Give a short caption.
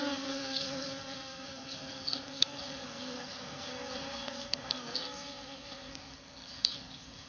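Bees buzzing steadily as they forage among a flower's stamens.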